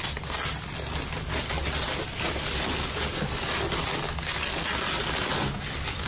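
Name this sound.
packaging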